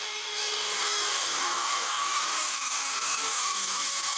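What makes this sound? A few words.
power tool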